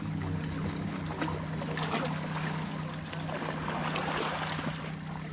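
Small sea waves lapping and trickling against shoreline rocks in soft, irregular splashes, over a steady low hum.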